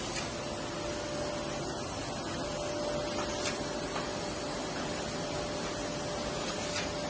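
Heidelberg SORSZ offset press with its drip-off UV curing unit running: a steady rushing machine noise with a steady hum, and a faint tick about every three seconds.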